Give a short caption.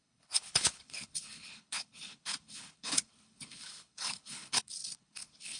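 Large steel shears snipping through brown kraft paper in a long run of short cuts, in clusters with brief pauses, with the paper rustling as it is handled.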